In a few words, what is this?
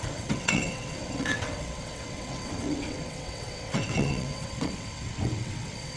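knocking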